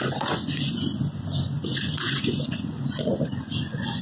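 Sheets of paper rustling, with scattered soft clicks and taps, as note pages are handled and turned over on a clipboard.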